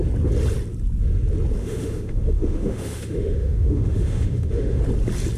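Wading fast through shallow marsh water, a swishing splash of water every couple of seconds, over a heavy low rumble of wind on the microphone.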